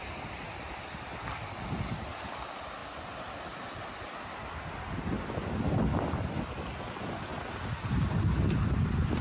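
Wind buffeting an outdoor microphone over a steady hiss, with stronger gusts about five seconds in and again near the end.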